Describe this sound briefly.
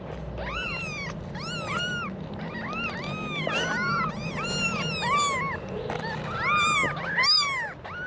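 Newborn kittens mewing over and over.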